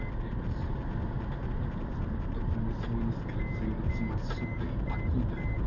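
Mercedes-Benz W212 E-Class driving, with steady road and engine rumble heard inside the car. A short high beep repeats over it at intervals.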